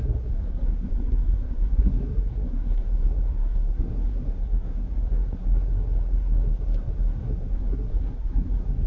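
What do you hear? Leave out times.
Steady low rumble of engine and road noise heard from inside a moving car.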